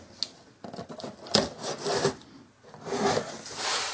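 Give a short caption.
A large cardboard box being handled and opened: cardboard scraping and rustling against itself and the desk, with frequent knocks and taps as the box is turned and tipped over.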